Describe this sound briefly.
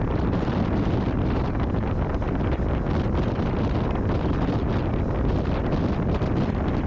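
Steady wind rushing over the microphone of a Yamaha V Star 1300 motorcycle riding at road speed, with the bike's running mixed into the low rumble.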